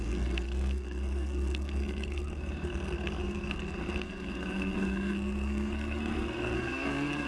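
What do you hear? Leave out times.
Rotax Max 125 cc two-stroke kart engine, heard from on board, starting up: a few short bursts.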